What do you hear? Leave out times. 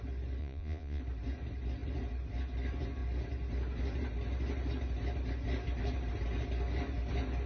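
Ford 302 (5.0 L small-block) V8 in a 1987 Ford Ranger, heard from behind at the exhaust.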